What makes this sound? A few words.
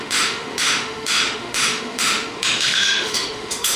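hammer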